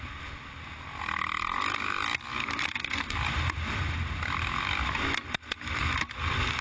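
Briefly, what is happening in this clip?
Dirt bike engine revving up and falling back under the rider's throttle, heard from a camera mounted on the bike, with wind noise.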